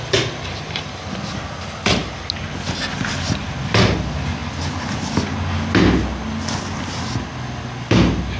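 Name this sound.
dough handling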